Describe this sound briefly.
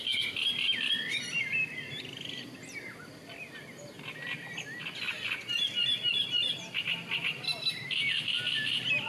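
Small songbirds singing repeated fast trilled phrases, with short pauses between the bursts.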